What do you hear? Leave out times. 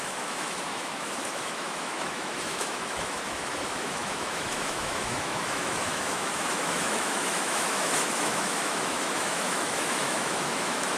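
Rushing whitewater of a river rapid around an open canoe.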